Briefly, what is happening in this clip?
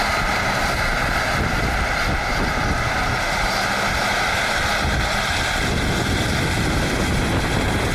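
John Deere combine harvester running while harvesting soybeans: a steady engine and threshing-machinery hum with the rush of the cutting header.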